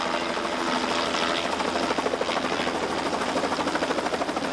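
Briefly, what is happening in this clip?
Helicopter flying in low and hovering near the ground, its rotor chopping rapidly over a continuous engine noise.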